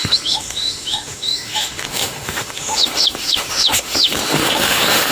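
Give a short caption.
Footsteps and brush rustling through dense undergrowth.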